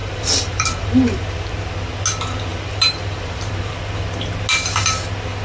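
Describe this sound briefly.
Metal spoon clinking and scraping against a porcelain rice bowl while food is scooped: about eight light clinks at irregular intervals, each with a brief ring, over a steady low hum.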